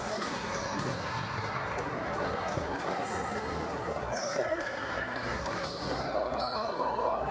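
Box lacrosse play in an arena hall: knocks of sticks and ball on the floor and boards, short sneaker squeaks, and players shouting, the loudest shout about four and a half to five and a half seconds in.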